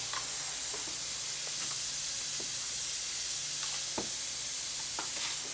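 Steady hiss of background room noise with a low hum, broken by a few faint soft taps and clicks; the clearest comes a little after three and a half seconds in.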